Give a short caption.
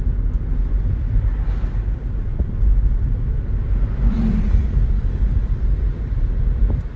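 Road noise inside a moving car's cabin: a steady low rumble of tyres and engine.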